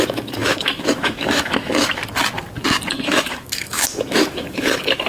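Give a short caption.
Close-miked eating: wet chewing of chewy rice cakes and saucy noodles.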